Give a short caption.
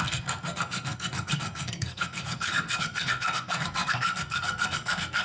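Hand hacksaw with a fresh blade cutting into the brass body of an ABUS 45/50 padlock held in the hand.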